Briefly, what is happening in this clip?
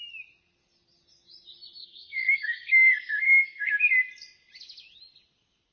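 A songbird singing three phrases of rapid, warbling chirps, with silent gaps between them.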